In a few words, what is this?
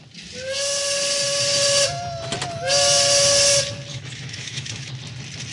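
train whistle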